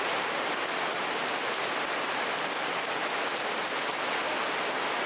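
Heavy rain pelting a paved street and its metal gutter grates, a steady, even hiss.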